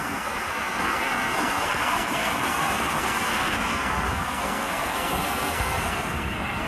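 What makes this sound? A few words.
jet airliner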